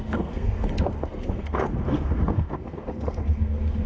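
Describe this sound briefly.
Strong wind buffeting the phone's microphone on an open ship deck: a low, uneven rush that swells and dips with the gusts.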